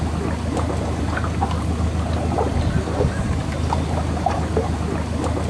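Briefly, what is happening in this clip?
Shallow forest stream trickling and gurgling over rock shelves: a steady rush dotted with many small, irregular bubbling notes, over a low steady hum.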